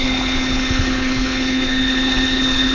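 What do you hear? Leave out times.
An electric-driven 1:7 scale Bell 230 RC helicopter flying. Its motor and gearing give a steady whine under the whir of the rotor.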